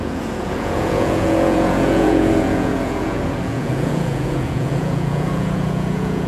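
A motor vehicle engine running, growing louder and rising in pitch about one and a half seconds in, then settling into a steady low hum.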